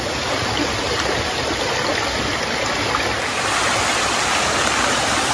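Steady rush of a flowing jungle stream.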